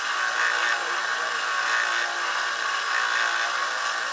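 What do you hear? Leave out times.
Small electric benchtop belt grinder running steadily as a longsword's edge is ground on a 400-grit belt: a continuous motor whir with the hiss of steel on the abrasive.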